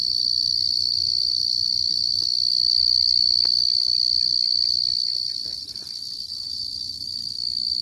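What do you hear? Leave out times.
Chorus of night insects trilling steadily at one high pitch, with a few brief dips in level.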